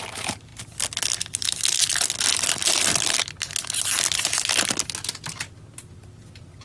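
A hockey card pack's wrapper being torn open and crinkled in the hands. A dense run of crackling lasts about five seconds, then stops well before the end.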